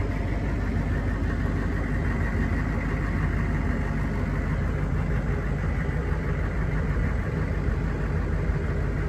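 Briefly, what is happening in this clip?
An M1167 Humvee's turbodiesel V8 idling steadily, heard from inside the cab.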